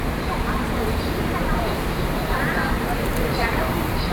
From the MRT station to the High Speed Rail Station, Sony PCM D50 + Soundman OKM II
高雄市 (Kaohsiung City), 中華民國